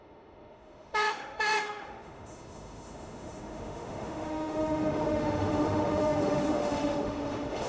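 Two short blasts of an electric locomotive's horn, a chord of several tones, about a second and a half and one and a half seconds in. Then a container freight train hauled by two electric locomotives passes close by, its running noise growing louder and staying loud as the locomotives and wagons go past.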